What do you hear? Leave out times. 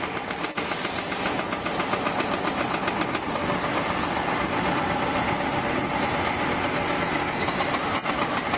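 Hydraulic breaker hammer on a Caterpillar 345D L excavator pounding reinforced concrete in a fast, steady stream of blows. The excavator's engine runs beneath the hammering.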